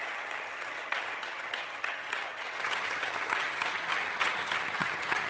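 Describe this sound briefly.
Congregation applauding.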